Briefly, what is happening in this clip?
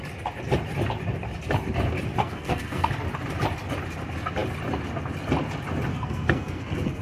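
Horse's hooves clip-clopping on the paved street as it pulls a carriage, a quick uneven train of knocks over a steady low rumble.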